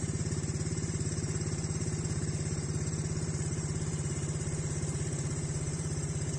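An engine idling steadily, with an even pulsing beat and no change in speed.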